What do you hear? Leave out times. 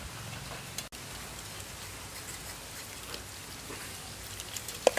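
Catfish being cleaned by hand in a stainless steel pot: scattered clinks and scrapes against the metal, with wet rubbing and handling of the salted fish and water.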